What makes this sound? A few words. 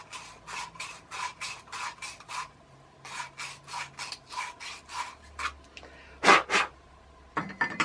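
hand tool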